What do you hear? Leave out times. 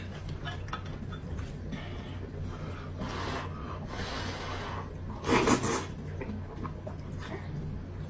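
Metal spoon and chopsticks clinking and scraping against glass bowls while eating, with several loud slurps of noodles.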